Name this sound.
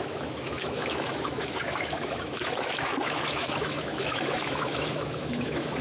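waves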